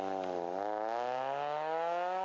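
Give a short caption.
Toyota AE86's 4A-GE twin-cam four-cylinder exhaust through a GReddy TWM muffler with its inner silencer removed: idling.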